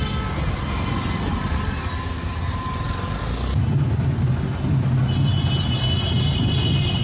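Street traffic: vehicle engines running close by, with the low engine rumble growing heavier about three and a half seconds in and a high steady tone entering soon after.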